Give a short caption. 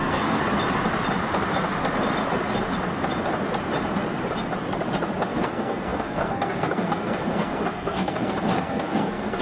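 Railway locomotive and train running sounds.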